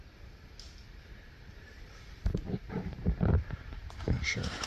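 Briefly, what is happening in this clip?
Footsteps on dry leaf litter and dead palm fronds.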